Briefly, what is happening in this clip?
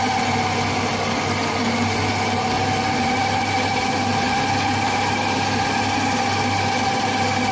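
Stand mixer running at its lowest speed, mixing flour and water into a rough dough: a steady motor whine over a low hum.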